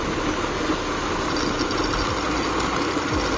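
A vehicle's engine running steadily while the vehicle drives along.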